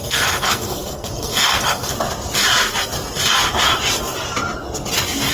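Hands crushing a moulded chunk of dry sand-and-cement mix, giving gritty crunching and the hiss of sand trickling through the fingers. The sound comes in a series of bursts, about one a second.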